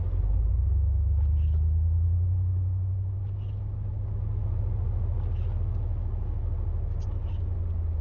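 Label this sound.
pickup truck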